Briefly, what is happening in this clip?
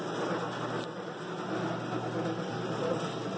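Gear-driven vertical band saw's drive running with a steady hum and mechanical noise.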